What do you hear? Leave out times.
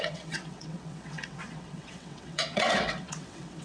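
Kitchen clatter of cookware and utensils.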